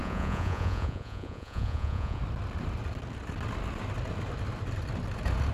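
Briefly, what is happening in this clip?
Farm tractor with a front-end loader running, its engine rising and falling in level as the loader sets a log onto the log deck.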